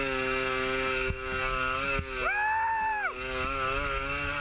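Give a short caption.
Honda TRX250R quad's two-stroke single-cylinder engine revving up and down while it is ridden through soft sand.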